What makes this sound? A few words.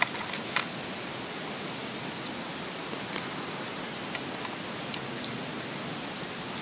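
cutlery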